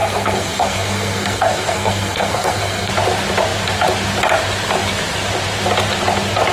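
Hand-crank spiralizer cutting a courgette into spirals: irregular clicks and ticks from the turning crank and the blade biting the vegetable, over a faint steady low hum.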